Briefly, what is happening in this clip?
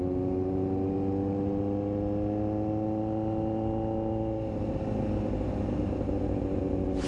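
Kawasaki Z900SE's inline-four engine running at a steady cruise. Its note climbs slowly.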